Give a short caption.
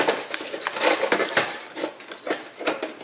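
Thin stainless steel toaster shell rattling, clanking and scraping against its plastic base and controls as it is wiggled loose and lifted off, in many irregular sharp clatters.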